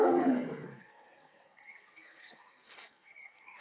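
A Bengal tigress calling, a long moaning call that falls in pitch and fades out about a second in; a second call begins right at the end. She is a mother calling in search of her cubs.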